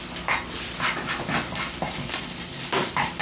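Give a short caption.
Spatula stirring and scraping kimchi fried rice in a frying pan, in short irregular strokes.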